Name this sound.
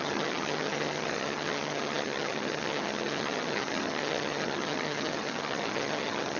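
rain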